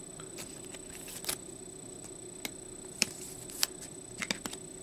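Trading cards being handled on a tabletop: a scattering of soft clicks and taps as cards are picked up, set down and squared into stacks.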